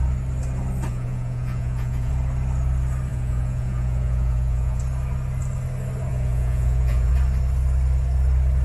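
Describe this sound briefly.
Motorboat engine running steadily.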